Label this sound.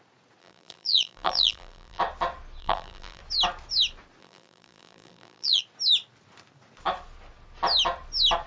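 chickens, dogs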